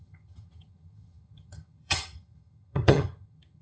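A raw egg being cracked with a kitchen knife over a bowl: two sharp knocks about a second apart, the second a quick double strike.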